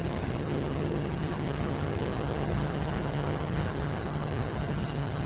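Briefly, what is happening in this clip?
Aizu Railway KiHa 8500 series diesel railcar pulling into the platform and running past close by, a steady loud noise of the train in motion.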